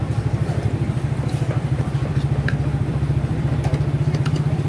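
Motorcycle engine idling steadily with an even, rapid pulse, with a few faint light clicks over it.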